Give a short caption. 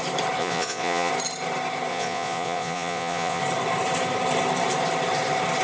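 Benchtop drill press running steadily with a constant motor hum while its bit drills holes through square metal tubing.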